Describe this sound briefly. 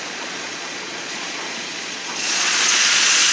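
Doosan DNM 6700 machining center drilling an S355J2 steel ring under flood coolant, a steady noise of spindle, cutting and spraying coolant.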